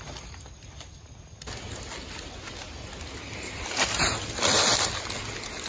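Footsteps rustling through dry fallen leaves on the forest floor: quiet at first, then a couple of short rustles about two-thirds of the way through.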